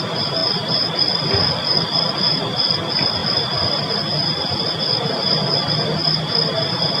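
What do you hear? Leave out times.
Crickets chirping steadily, at least two at different pitches, the higher one in a fast, even pulsing rhythm.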